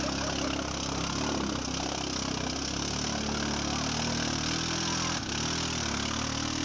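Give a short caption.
Yamaha Grizzly 700 ATV's single-cylinder engine revving up and down repeatedly as the quad works through deep mud, over a steady rushing noise.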